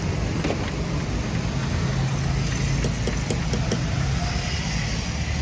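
Steady low droning rumble, with a few light metal clinks from the cooking utensils at the griddle pans.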